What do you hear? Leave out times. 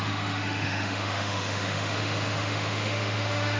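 Sonalika tractor's diesel engine running steadily as it hauls a loaded trolley of soil, growing louder as it comes close.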